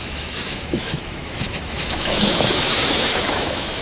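A high, regular chirp about twice a second that stops a little over a second in, then a rush of splashing water that swells to its loudest about three seconds in and eases off: a crocodile going into the water.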